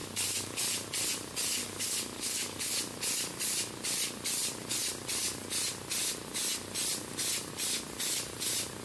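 Aerosol spray-paint can hissing in rapid short bursts, about three a second, stopping shortly before the end. The nozzle is pressed and released over and over to build an even coat of paint.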